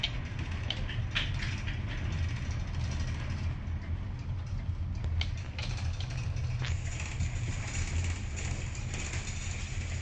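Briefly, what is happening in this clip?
Steady low rumble of a car in motion, heard from inside the cabin, with scattered small clicks and knocks.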